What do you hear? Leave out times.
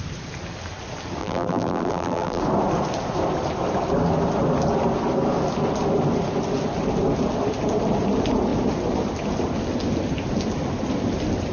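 Steady rain falling, with rolling thunder.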